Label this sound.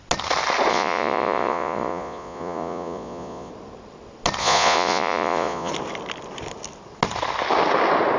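rifle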